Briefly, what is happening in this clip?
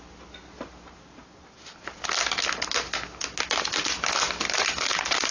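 Plastic snack wrapper crinkling as hands handle it and pull it open. This comes in two long spells with a short pause between.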